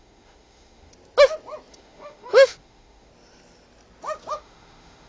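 About six short barks in three clusters, two of them much louder and closer than the rest: a person imitating a dog's bark and a dog inside a car barking back through the window glass.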